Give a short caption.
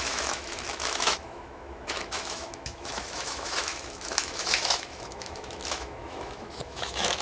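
Plastic carrier bag and plastic food packaging rustling and crinkling irregularly as hands rummage through a bag of groceries, over a low steady rumble of a moving train.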